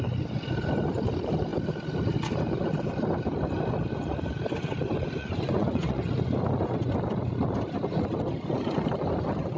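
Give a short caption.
Motorbike engine running at a steady cruising speed, with wind buffeting the microphone as it rides along.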